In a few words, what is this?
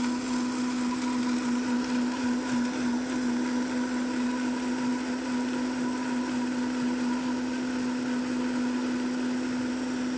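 blender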